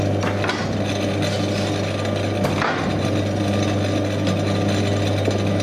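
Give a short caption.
Fiberglass-mesh taping machine for corner profiles with an automatic profile feeder, running.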